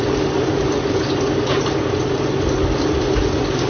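Hot oil sizzling steadily as tilapia fries, with scattered small crackles over the hiss.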